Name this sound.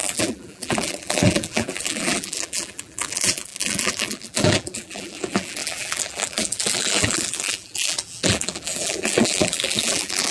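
plastic wrap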